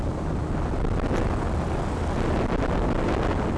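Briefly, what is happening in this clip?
Loud, steady wind rumble on a helmet-mounted action camera's microphone during a motorcycle ride, with the bike's road and engine noise mixed underneath.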